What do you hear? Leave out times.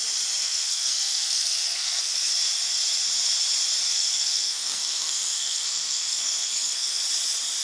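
Oxy-fuel cutting torch hissing steadily as its gas jet cuts through steel plate.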